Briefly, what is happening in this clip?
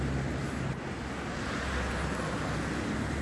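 Street traffic.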